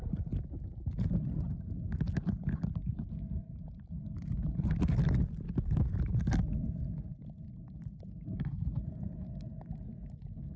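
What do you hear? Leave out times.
Muffled underwater rumble and water movement picked up by a submerged camera.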